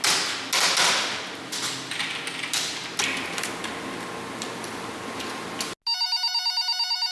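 Typing on a computer keyboard, with scattered loud key strikes, for about six seconds. The sound then cuts off suddenly and a phone rings with a rapidly pulsing trill for the last two seconds.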